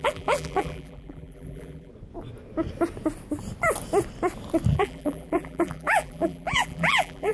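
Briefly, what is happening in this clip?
Five-day-old English Springer Spaniel puppies squeaking and whimpering as they nurse, in short calls that come in several bursts.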